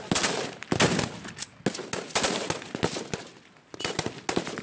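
Small-arms gunfire in a firefight: irregular single shots and quick runs of shots, each with an echoing tail, easing into a brief lull a little past halfway before the shots pick up again.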